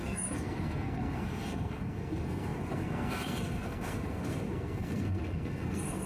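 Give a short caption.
Freight cars (boxcars and a bulkhead flatcar) rolling past close by: the steady rumble and clatter of steel wheels on the rails.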